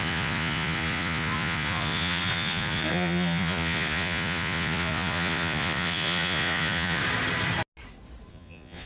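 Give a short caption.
Steady street and traffic noise with background voices.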